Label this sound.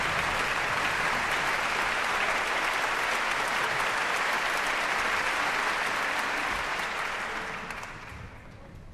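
applause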